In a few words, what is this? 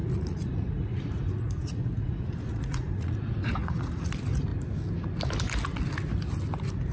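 slime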